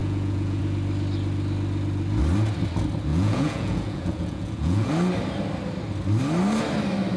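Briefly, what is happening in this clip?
2025 BMW X7's engine and dual exhaust.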